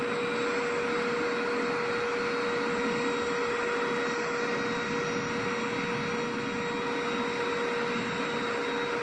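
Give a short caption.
Pirna GT028 gas turbine spooling up during start-up: a rising whine over a low pulsing rumble.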